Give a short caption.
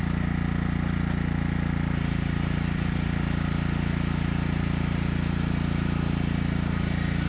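Replacement small engine of a repowered Scotts by John Deere lawn tractor running steadily.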